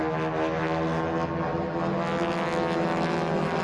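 Formation of piston-engine propeller aerobatic planes flying overhead, their engines and propellers making a loud, steady drone of many overlapping tones.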